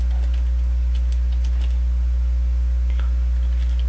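Computer keyboard typing: scattered, uneven key clicks over a steady low hum.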